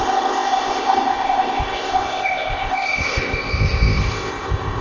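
Toei 5300 series subway train braking to a stop, its GTO-VVVF inverter whining in steady tones that shift in pitch and cut out about four and a half seconds in, with a low rumble just before.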